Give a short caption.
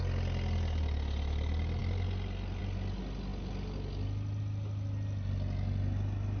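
Heavy diesel engines of a crawler bulldozer and small dump trucks running steadily.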